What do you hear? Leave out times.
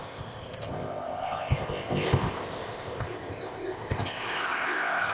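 Indoor volleyball game: sharp smacks of the ball being spiked, passed and hitting the hard court floor, with players' voices calling and shouting between and during rallies.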